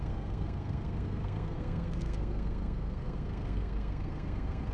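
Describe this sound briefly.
Busy city street traffic: vehicle engines idling and running close by in a steady low rumble.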